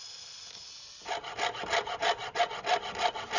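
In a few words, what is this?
saw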